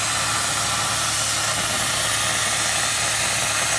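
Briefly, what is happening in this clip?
CNC plasma cutter cutting steel plate: a loud, steady hiss of the arc and its air stream with a low hum underneath.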